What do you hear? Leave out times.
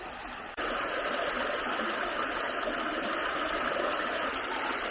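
Shallow, rocky stream running over stones: a steady rush of water.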